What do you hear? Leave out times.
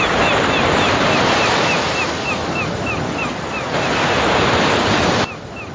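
Ocean surf breaking on a beach, a steady rushing wash.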